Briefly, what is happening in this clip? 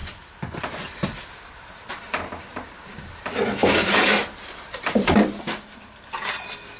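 Table saw cutting wood.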